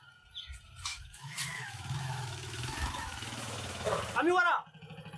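A vehicle engine starts and runs, growing louder toward about four seconds in, then settles into a steady idle.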